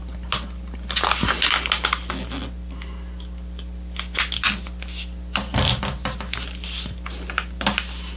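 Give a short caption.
A sheet of paper rustling and crinkling in irregular bursts as a paper-airplane wing is folded over and its crease pressed flat by hand.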